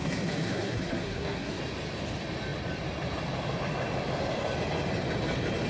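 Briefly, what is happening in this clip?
A CSX freight train's cars rolling past: a continuous rolling noise of steel wheels on the rails that swells and eases slightly as the cars go by.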